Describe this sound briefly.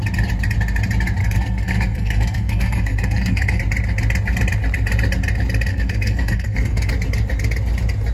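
A 1955 Chevrolet's engine idling steadily, a constant low hum.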